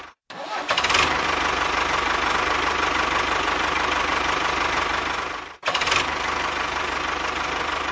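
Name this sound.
tractor engine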